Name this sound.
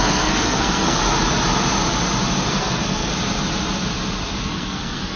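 aircraft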